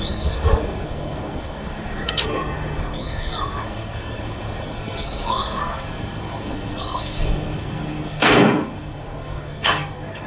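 A bird calls over and over, a short rising note repeated every couple of seconds. Near the end come two sharp metal bangs about a second and a half apart, the first the loudest: the sawmill's steel blade-wheel cover being shut and pressed closed.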